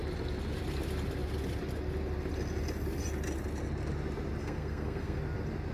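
Heavy diesel truck engine idling steadily close by, a constant low drone.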